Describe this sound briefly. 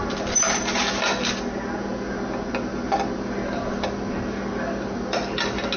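Glass petri dishes clinking and knocking as they are picked up, moved and set down. Scattered sharp taps.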